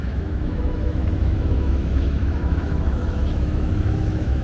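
Street ambience: a steady low rumble of road traffic, with a few faint steady tones above it.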